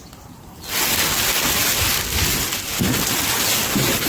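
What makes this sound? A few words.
footsteps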